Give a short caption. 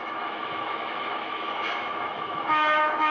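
HO scale model locomotive's sound decoder playing a diesel engine running steadily.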